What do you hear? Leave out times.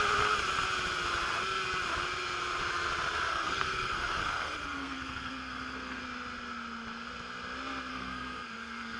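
A racing motorcycle's engine under full race load, heard from a camera mounted on the bike.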